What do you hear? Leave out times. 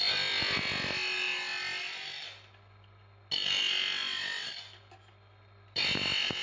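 Hand lens edger grinding a plastic eyeglass lens.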